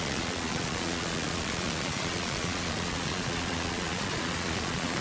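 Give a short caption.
Waterfall rushing: a loud, steady, unbroken wash of white water pouring over rock into the river.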